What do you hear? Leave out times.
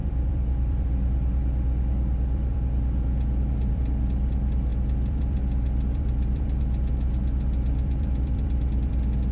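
Tadano 180G-5 all-terrain crane's engine running steadily, with a deep drone, heard from inside the operator's cab.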